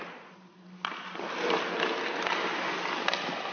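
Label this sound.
ice skates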